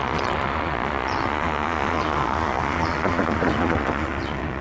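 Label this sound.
car tyres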